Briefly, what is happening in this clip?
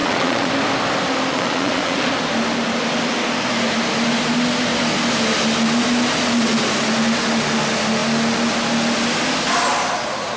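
Pro Stock pulling tractor's turbocharged diesel engine at full throttle, hauling a weight-transfer sled.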